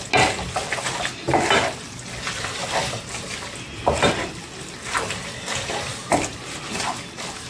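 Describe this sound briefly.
Wooden spoon stirring and tossing spaghetti in a pan.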